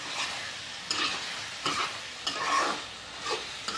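Spatula stirring fried chicken pieces through a sizzling yogurt-spice masala in a kadhai, in repeated scraping strokes, about one and a half a second, over a steady frying sizzle.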